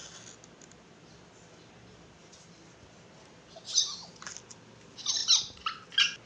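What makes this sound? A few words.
match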